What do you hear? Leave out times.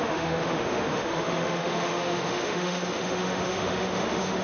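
Truck-mounted borewell drilling rig and its diesel air compressor running steadily, a constant low hum under a loud rush of compressed air blowing water and cuttings up out of the borehole.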